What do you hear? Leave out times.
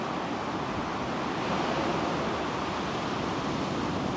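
Ocean surf washing onto a sandy beach.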